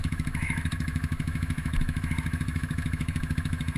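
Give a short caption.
ATV engine idling steadily while the machine sits in deep mud, with a few sharp knocks and clatters over it.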